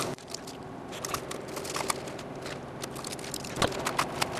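Masking tape being peeled off a freshly painted cast-iron cylinder head, with a brief crinkle at the start, then faint handling ticks. A single sharp knock a little before the end is the loudest sound.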